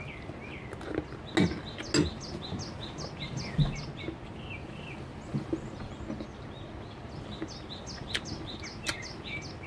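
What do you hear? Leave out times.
Birds chirping in repeated runs of quick high notes, with a metal spoon clinking sharply against a glass cup a few times.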